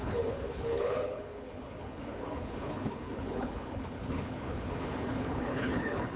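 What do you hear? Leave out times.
Train running slowly along jointed track, heard from the front of the train: a steady low rumble with a few sharp clicks of the wheels over rail joints.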